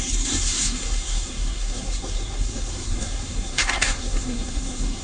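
Engine idling with a steady low throb and hum, heard from inside a camper van's cab. A couple of sharp clicks come about four seconds in.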